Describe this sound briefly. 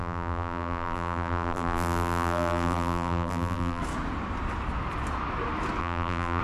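Road traffic going by.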